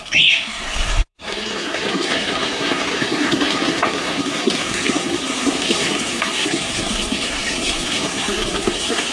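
Soy milk running steadily out of a cloth straining bag of ground soybean slurry into the pot below as the bag is rinsed and squeezed, a continuous splashing trickle. A few handling knocks come just before the pouring starts.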